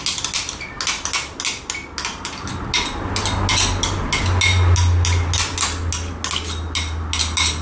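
A small spatula scraping and tapping against the inside of a glass mug, a fast run of sharp clicks about four or five a second, as thick egg-cream sauce is scraped out of the mug onto potatoes.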